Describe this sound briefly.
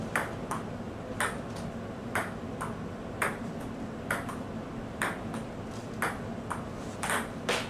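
Table tennis rally.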